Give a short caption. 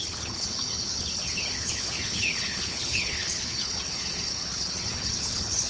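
Nature ambience of insects trilling steadily.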